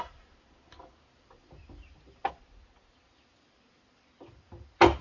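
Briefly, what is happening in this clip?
Chopping with a blade.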